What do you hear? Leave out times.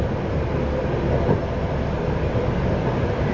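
Utsunomiya Light Rail HU300 tram running, heard from inside: a steady rumble of wheels on rail with a high whine and lower tones that slide up and down in pitch as the speed changes, and a few short knocks.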